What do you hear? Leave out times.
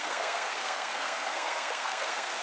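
Stream water rushing steadily, an even unbroken wash of flowing water.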